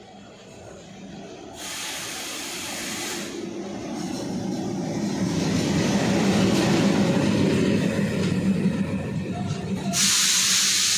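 Diesel locomotive pulling a passenger train into a station and passing close by, its engine rumble growing louder to a peak mid-way, then the coaches rolling past as the train slows. Two stretches of loud hiss, one about one and a half seconds in lasting under two seconds and another starting near the end.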